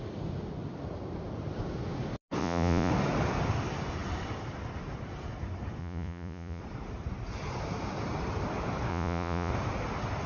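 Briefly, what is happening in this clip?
Atlantic surf washing up on a sandy beach, a steady rush that swells and fades as waves come in, with wind rumbling on the microphone.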